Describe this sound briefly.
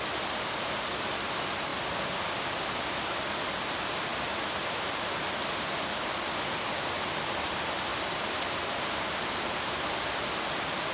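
A steady, even hiss of background noise with no speech, unchanged throughout.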